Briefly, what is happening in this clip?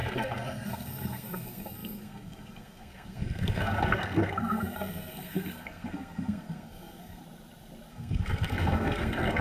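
Open-circuit scuba regulator breathing heard underwater.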